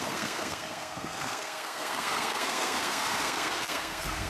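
Wind on the microphone over sea water, with the distant radio-controlled speedboat running across the water. A broad hiss swells and fades about halfway through, and a faint thin steady tone from the boat comes in later.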